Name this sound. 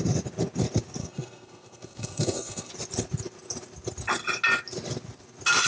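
searing meat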